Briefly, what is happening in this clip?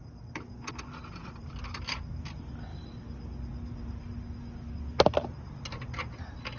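Scattered metallic clicks and clinks of hand tools and small hardware being handled while the stock docking-point pieces are unbolted from the motorcycle's fender.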